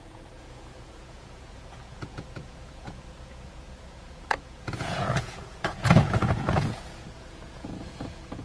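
An Audi RS5's glovebox being opened: a sharp click of the latch about four and a half seconds in, then a couple of seconds of clunks and rustling as the lid comes down.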